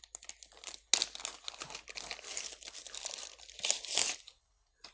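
Clear plastic bag crinkling as a remote control is pulled out of it: irregular crackling and rustling, loudest about a second in and again near four seconds, dying away near the end.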